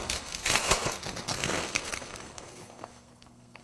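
Plastic bag of shredded cheese crinkling as it is handled and opened. The crackling is dense at first, then thins out and fades away in the last second or so.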